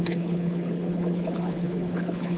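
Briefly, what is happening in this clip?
Bass boat's electric trolling motor humming steadily.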